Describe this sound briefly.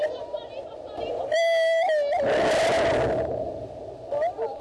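People's voices yelling and whooping without words.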